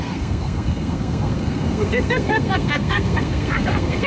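Surf washing up the beach, with wind rumbling on the microphone. About halfway through, a high-pitched voice cuts in with a quick run of short cries.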